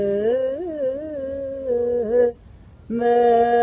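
A man chanting Ethiopian Orthodox liturgical chant in Ge'ez, solo and unaccompanied, in long melismatic notes that waver in pitch. He breaks off for a breath about two and a half seconds in, then comes back in on a louder held note.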